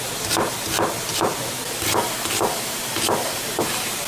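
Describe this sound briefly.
Kitchen work.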